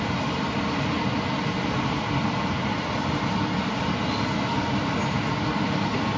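Steady, loud whirring drone of a running fan-type motor, with a single knock near the end.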